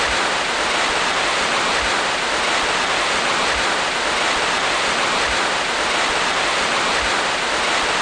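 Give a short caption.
Steady heavy rain, an even hiss.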